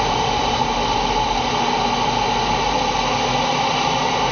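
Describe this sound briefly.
T-45 Goshawk jet trainer's Rolls-Royce Adour turbofan and rushing airflow in low-level flight: a loud, steady drone with an even hum and hiss that does not change.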